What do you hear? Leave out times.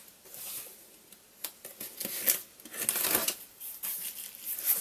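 Cardboard box being opened and plastic wrapping being torn and crinkled off the packed cans, a dense run of irregular crisp rustles and clicks.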